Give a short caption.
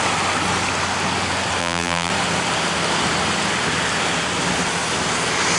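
Truck driving on wet roads, heard from inside the cab: a steady engine hum under continuous tyre hiss from the wet pavement.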